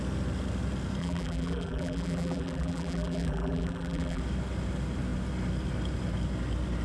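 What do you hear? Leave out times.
Steady engine and road noise of a truck on the move, heard from inside the vehicle.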